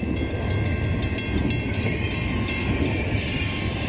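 Canadian Pacific double-stack intermodal freight train rolling past: a steady rumble with rapid rail clicks and a high steady ringing tone over it.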